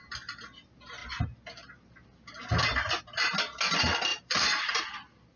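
A metal spoon scraping and clinking against a frying pan as ground beef is stirred and turned. A clink at the start, then a run of quick, loud scrapes in the middle of the clip.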